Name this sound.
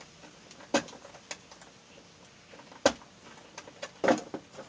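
handling tools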